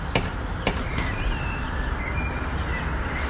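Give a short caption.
A cat rapping a metal door knocker on a front door.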